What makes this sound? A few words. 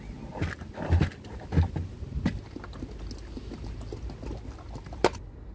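plastic litter box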